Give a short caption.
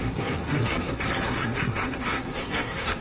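Light scratching and clicking of a plastic welder's hot tip and a steel socket working wire mesh into a polyethylene tank wall.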